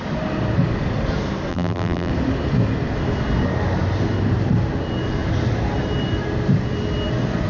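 Steady rush of wind over the microphone of a swinging SlingShot ride capsule, with a low thud about every two seconds.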